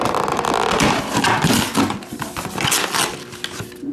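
Clear plastic shrink wrap being torn off card boxes and crumpled, crinkling densely at first, then in separate crackles that stop shortly before the end.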